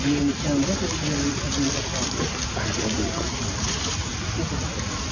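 Indistinct voices of people talking in the background, with a quieter stretch in the middle.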